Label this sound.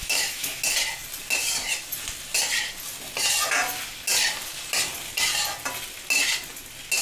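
spatula stirring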